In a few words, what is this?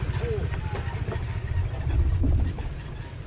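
motorbike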